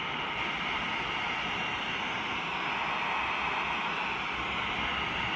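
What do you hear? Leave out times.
Electric heat gun running steadily.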